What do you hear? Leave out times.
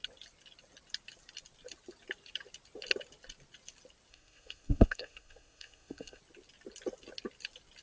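Underwater clicking and crackling picked up by a submerged camera: a steady scatter of irregular sharp clicks.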